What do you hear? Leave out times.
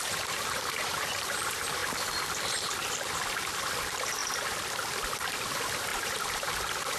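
Steady rush of flowing stream water.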